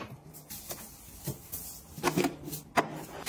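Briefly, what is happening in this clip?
Bathroom cleaning and handling sounds: a string of light knocks and clicks as bottles and items are picked up and set down around a ceramic sink.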